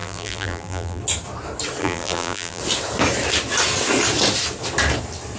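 Forks and spoons clicking and scraping on plates, with soft chewing and eating sounds, as people eat momos at a table.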